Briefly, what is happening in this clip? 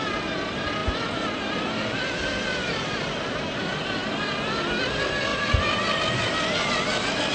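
Electric motors of radio-controlled model machines whining, several at once, their pitch rising and falling as they speed up and slow down, with a steady low hum and a few faint knocks.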